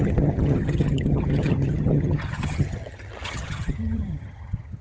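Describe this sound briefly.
Wind buffeting the microphone in a heavy rumble over small waves lapping in the shallows at a sandy shore.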